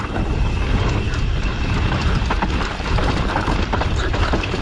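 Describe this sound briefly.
Mondraker Summum downhill mountain bike riding fast down a dirt trail: tyres crunching over dirt and stones, with the chain and bike rattling over bumps. Wind buffets the chin-mounted action camera's microphone with a heavy rumble.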